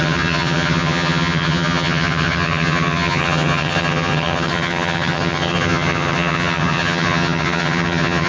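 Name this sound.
petrol engine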